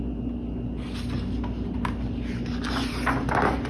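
A page of a hardcover picture book is turned by hand, the paper rustling in a few quick swishes near the end. Before that there is only faint room tone.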